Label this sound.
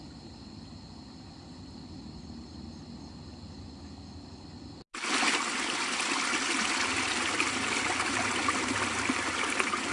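flowing water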